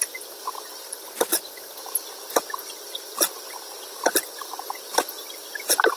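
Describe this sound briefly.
Computer mouse clicking.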